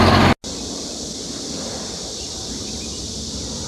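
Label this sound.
vehicle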